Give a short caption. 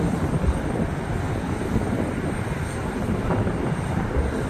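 Jet noise from McDonnell Douglas F-15C Eagle fighters, powered by twin Pratt & Whitney F100 turbofans: a deep, steady rumble that grows louder as a jet turns in on approach to land.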